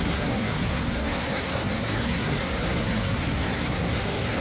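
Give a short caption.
Muddy floodwater rushing in a torrent down a hillside driveway and over a road, a loud, steady rushing noise of flash-flood runoff.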